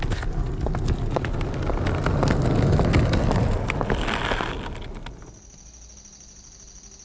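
Footsteps walking up to a house, with sharp clicks and knocks over a rushing noise that swells for about five seconds, then cuts off suddenly to a quieter hush with a faint, steady high whine.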